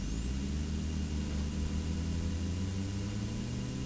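Car engines running with a steady low drone, with a faint high whine that rises over the first second and then holds.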